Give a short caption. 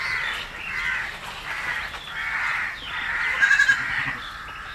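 Goats bleating.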